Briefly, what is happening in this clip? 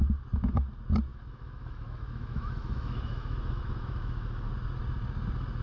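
Sport motorcycle engine idling with a steady low rumble while the bike stands still.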